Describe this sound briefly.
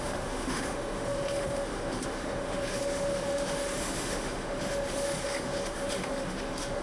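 Steady hum of a car waiting with its engine running, heard from inside the cabin.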